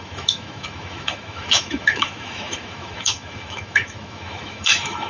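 Close-up eating by hand: scattered sharp, wet mouth and lip clicks while chewing, along with fingers working rice on a plate. About eight clicks, the loudest near the end.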